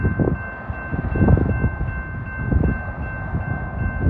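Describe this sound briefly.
Railroad grade-crossing warning bell ringing steadily as a train approaches, with irregular low gusts of wind buffeting the microphone.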